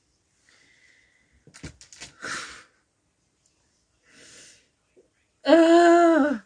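A woman's wordless vocal sounds: a breathy exhale about two and a half seconds in, then a loud, held vocal note lasting about a second that drops in pitch at its end. A few light clicks come just before the exhale.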